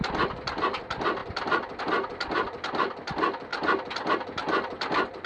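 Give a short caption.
Ruston & Hornsby single-cylinder diesel engine running steadily at slow speed, its valve gear and fuel pump clattering in an even rhythm of beats.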